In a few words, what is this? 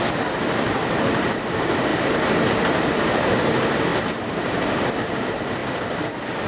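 factory machinery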